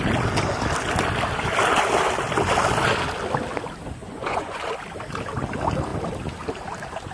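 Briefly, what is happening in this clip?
Water sloshing and splashing around a small boat.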